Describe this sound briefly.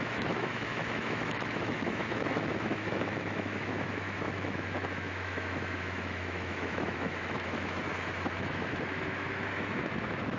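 Open-cockpit Ariel Atom driving at speed: a steady engine drone under heavy wind rush buffeting the microphone.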